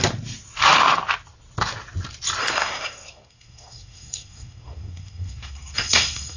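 Rustling, crinkling handling noises as a beaded necklace is handled: three bursts in the first half, then a single sharp click near the end.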